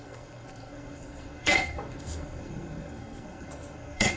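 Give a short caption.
Steel cleaver striking a thick wooden chopping block as garlic is cut.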